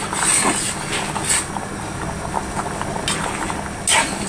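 Macaroni boiling in a pot of water while it is stirred with a metal spoon: soft, busy bubbling with about four sharp clicks of the spoon against the pot.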